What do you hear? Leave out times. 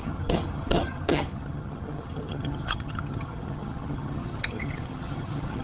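Eggs tapped against the rim of a stainless steel mixing bowl and cracked into batter.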